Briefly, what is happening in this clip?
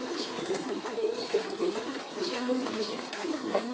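A flock of domestic pigeons cooing over one another without pause. Short, sharp splashes and wing flaps are scattered throughout as the birds bathe in a shallow tub of water.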